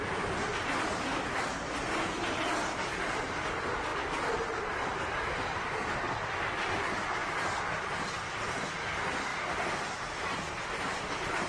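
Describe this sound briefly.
Container wagons of a freight train rolling past close by: a steady loud rumble and clatter of steel wheels on rail, with repeated clicks of the wheels over rail joints.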